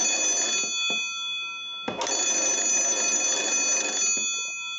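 Original twin bells of a Kellogg wooden wall crank telephone ringing in bursts as its hand crank is turned. One burst ends about a second in, a second runs from about two seconds in to past four seconds, and a third starts at the very end, with the bells ringing on faintly between bursts.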